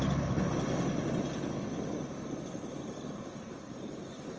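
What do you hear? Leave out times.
Heavy logging truck loaded with logs, its Caterpillar diesel engine and tyres driving past.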